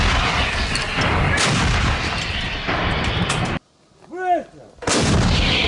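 A 2S1 Gvozdika 122 mm self-propelled howitzer firing: a blast right at the start whose loud echo carries on for several seconds, then after about a second of near quiet another loud blast about five seconds in.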